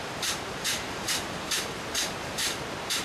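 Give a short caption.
Leafy bath broom (venik) slapping against bare skin in a steam room.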